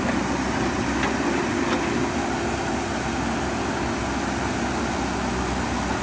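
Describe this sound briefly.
Diesel engines of a JCB backhoe loader and an Eicher tipper truck running steadily during loading.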